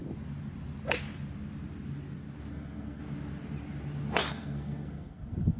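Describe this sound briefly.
Golf clubs striking balls.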